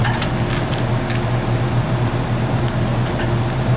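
Steady low hum of kitchen machinery with a few light metallic clinks and clicks, most of them in the first second and a half.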